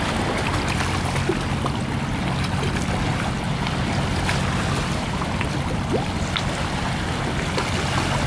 Mare su Piattaforma, suoni di gabbiani e barche
Palermo, Italy